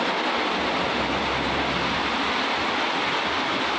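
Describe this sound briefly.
A steady, even rushing noise, like running water, that holds the same level throughout.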